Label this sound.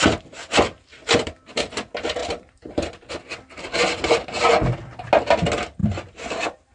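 scraping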